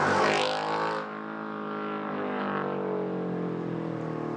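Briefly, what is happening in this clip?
2024 Ford Mustang Dark Horse's 5.0-litre Coyote V8 running through a Corsa double H-pipe with the factory resonator removed.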